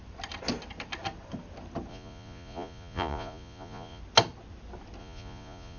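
Small, irregular clicks and taps of metal parts as a Jaguar portable sewing machine's needle plate and needle clamp area are handled and tightened by hand, with one sharp click about four seconds in.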